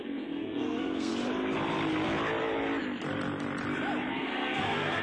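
All-terrain vehicle engine running, its pitch falling, rising and falling again as it revs and eases off.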